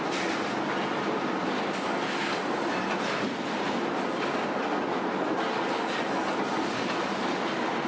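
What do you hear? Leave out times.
Sawmill log-handling conveyors running: a steady loud mechanical din with frequent clattering knocks of logs and chains on steel.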